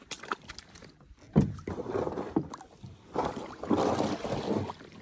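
A canoe is launched off the shore into the water, with knocks on the hull, the loudest about one and a half seconds in. Then water sloshes and swishes as the hull slides out onto the lake, with a couple more knocks near the end.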